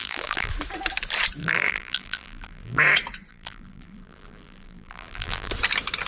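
Two loud, short duck quacks about a second and a half apart, following a loud thump near the start, with light rustling and clicks in between and afterwards.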